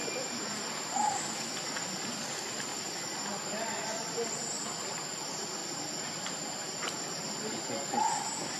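Steady high-pitched insect chorus, cricket-like, with two brief calls about half a second in and about seven and a half seconds in.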